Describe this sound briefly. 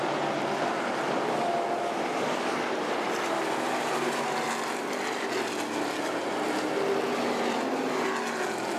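Several IMCA Stock Cars racing on a dirt oval, their V8 engines running hard together. The engine notes rise and fall as the cars go through the turns.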